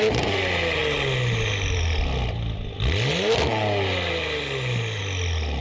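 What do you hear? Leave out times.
Porsche 971 Panamera 4S 2.9-litre twin-turbo V6 through a catless Fi Exhaust valvetronic system with the valves open.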